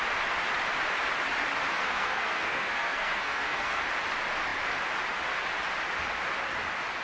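Large concert-hall audience applauding steadily, slowly easing off toward the end.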